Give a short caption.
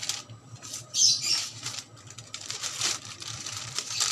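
Paper receipts being handled and shuffled.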